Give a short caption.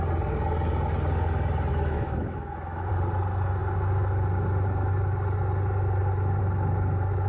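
Outboard motor of a small river boat running steadily under way, a constant low drone.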